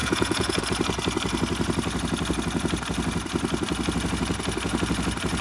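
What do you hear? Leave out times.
Husqvarna 610 motorcycle's single-cylinder four-stroke engine idling steadily with an even, fast pulse.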